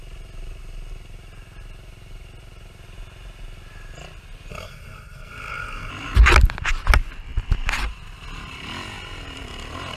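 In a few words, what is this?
dirt bike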